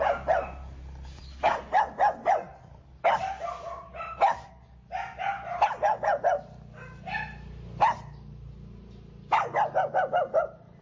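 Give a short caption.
Pug barking in repeated bouts of several quick barks, with short pauses between bouts, at a person teasing it.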